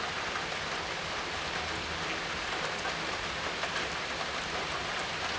Solesmeser Str., Bad Berka, Germany - Rain in the Neighborhood 2- Binaural
Binaural recording with Soundman OKM and Zoom F4 Field Recorder. Best experienced with headphones.
Occasional vehicular engine in sound.